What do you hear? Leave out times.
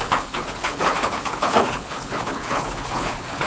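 Light rain and steady dripping, with a constant patter of small drops, while chickens make low murmuring calls.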